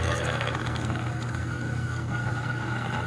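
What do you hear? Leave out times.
Stepper motors and belt-driven carriages of a large home-built delta 3D printer running a mock print at full speed.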